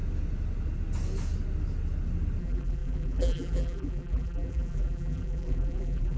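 Steady low rumble of a double-decker bus driving, engine and road noise heard from inside the upper deck, with two brief hisses about one and three seconds in.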